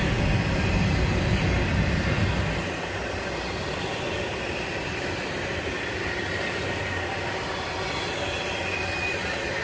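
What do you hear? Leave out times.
Double-stack intermodal container train rolling past: the steady rumble and clatter of the well cars' wheels on the rails.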